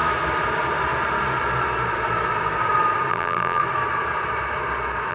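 Recorded EMD 16-710G3C diesel prime mover of an SD90/43MAC, played by a LokSound 5 decoder through the model locomotive's small speaker, running steadily with a whine that slowly drops in pitch.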